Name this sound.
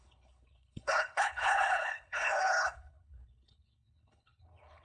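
rooster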